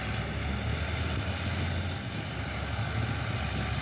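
Tractor engine running steadily at low revs: a continuous low drone.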